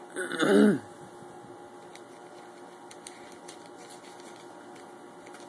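A single short vocal sound, about half a second long, near the start, followed by faint scattered clicks and ticks.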